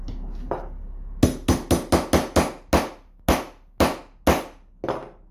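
Hammer blows on the head of a steel hex bolt, driving it into a plywood strip: about ten sharp strikes, quick at first and then slowing to about two a second.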